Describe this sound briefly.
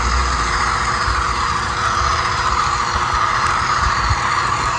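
Walthers Mainline HO-scale EMD NW2 model locomotive running along the track, with the whine of its small electric motor and helical gears and the light rattle of its wheels.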